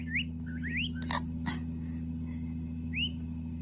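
Newborn peachicks peeping: short upward-sliding chirps, several in quick succession in the first second and a half, then a few scattered ones.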